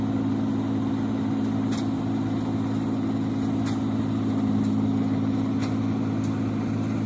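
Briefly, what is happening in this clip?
Tracked rice combine harvester's diesel engine running steadily as the machine harvests paddy, a constant engine drone.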